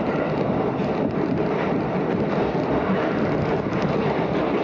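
Running noise of an electric commuter train, heard from inside the car: a steady, loud noise from the wheels on the rails and the moving train.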